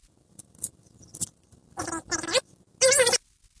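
A guitar instrument cable being taken out of its cardboard packaging by hand: a few light clicks, then two short bursts of rustling and handling about two and three seconds in.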